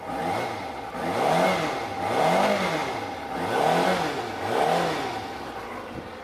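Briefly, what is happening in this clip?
2003 Kawasaki ZZR400's inline-four engine idling.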